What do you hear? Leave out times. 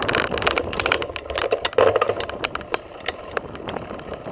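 Mountain bike riding over a rough dirt singletrack.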